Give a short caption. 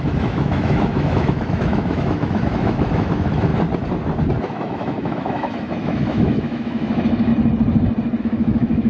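Goods train of covered wagons rolling past at speed, its wheels clattering over the rail joints.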